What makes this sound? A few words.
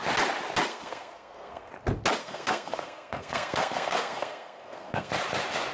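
pistol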